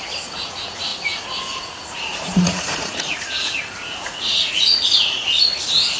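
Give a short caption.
Small birds chirping over faint outdoor ambience.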